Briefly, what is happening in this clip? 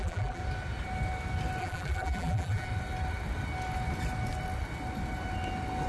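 A steady high-pitched whine that holds one pitch, over a continuous low rumble.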